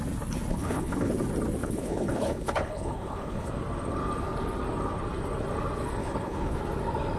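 Bicycle riding on an asphalt bike path: a steady low rumble of wind on the microphone and tyres on the pavement, with a sharp click about two and a half seconds in.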